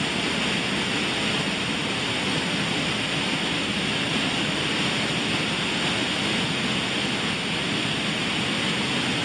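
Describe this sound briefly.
Buckwheat grading and shelling machine running, grain sliding and rattling across its sieve screens in a steady, even rush of noise.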